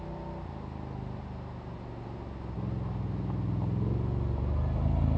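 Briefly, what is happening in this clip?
Can-Am Outlander ATV engine running and revving as the quad approaches and passes close by.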